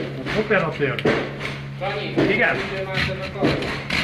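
Indistinct talking voices, with a steady low hum underneath.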